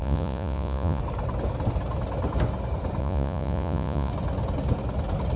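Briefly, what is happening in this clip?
Two Class 20 diesel locomotives working hard up a gradient, heard from the carriages behind: the English Electric engines' steady heavy running mixed with the rush of the train on the rails.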